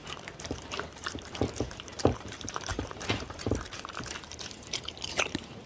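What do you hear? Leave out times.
A dog licking and chewing food from a stainless steel divided tray, in three bouts of quick wet clicks with quieter pauses between.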